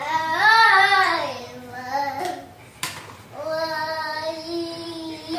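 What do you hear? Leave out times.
A toddler singing.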